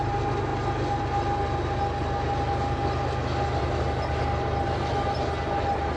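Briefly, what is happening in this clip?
Mid-train diesel locomotive of a freight train passing close by.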